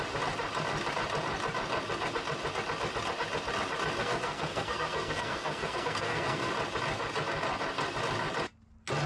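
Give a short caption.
Ford 8N tractor's four-cylinder flathead engine running steadily.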